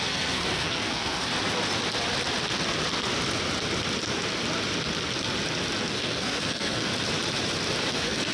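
Heavy rain falling steadily: a dense, even hiss with scattered sharper drop ticks.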